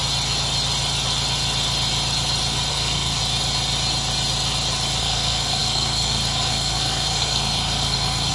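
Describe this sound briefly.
California Air Tools 8-gallon oil-free air compressor running steadily, its motor and pump filling the tank with a steady hum and hiss as the pressure builds.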